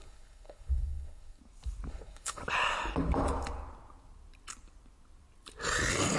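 Close mouth sounds of people sipping and swallowing soda from cups, with scattered small clicks; two hissy slurping stretches, one about two seconds in with a sharp click near its end, the other near the end.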